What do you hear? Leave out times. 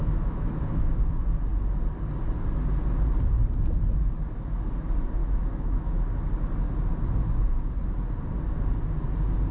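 Car driving along a road, heard from inside the cabin: a steady low rumble of engine and tyres.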